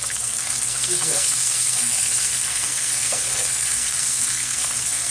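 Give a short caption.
Bammy (cassava flatbread) frying in a pot of hot oil: a steady, dense sizzle and crackle of oil.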